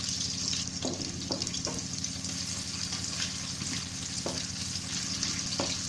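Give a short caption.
Sliced onions sizzling in hot oil in a kadhai, stirred with a spoon that clicks and scrapes against the pan now and then.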